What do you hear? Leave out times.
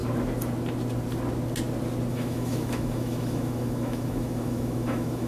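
Transfer paper and a hoodie being handled and smoothed on a heat press platen: scattered light clicks and paper rustles over a steady low hum.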